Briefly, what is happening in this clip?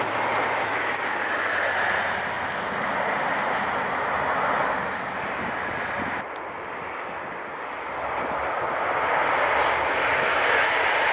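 Passenger trains in East Coast livery passing at speed: a steady rush of wheels on rail and air.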